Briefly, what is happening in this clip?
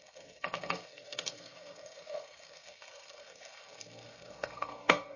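Spatula stirring a thick curry gravy in a metal pan, with irregular scraping and clicking against the pan.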